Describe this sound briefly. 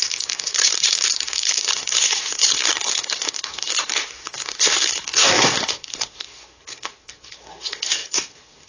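Foil wrapper of a Magic: The Gathering Kaldheim set booster pack being torn open by hand and crinkled.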